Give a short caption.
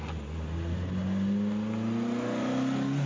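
Peugeot 205 four-cylinder rally car engine revving hard as it climbs through the gears and drives past, in several runs. The pitch rises in each gear and drops back at each change.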